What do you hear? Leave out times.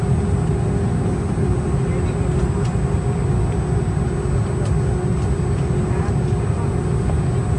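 Steady low rumble of an airliner's engines at ground idle, heard inside the passenger cabin, with a steady hum running through it.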